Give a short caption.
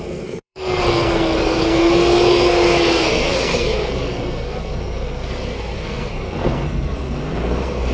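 Pickup truck's engine revving under load as it ploughs through deep snow, with a steady hiss of spinning tyres and snow.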